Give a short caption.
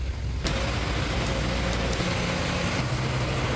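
Fishing boat engine running with a low rumble under wind and sea noise. The sound changes abruptly a few times as short clips cut from one to the next.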